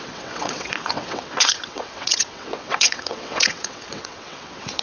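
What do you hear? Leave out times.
A child chewing and biting a sandwich close to the microphone.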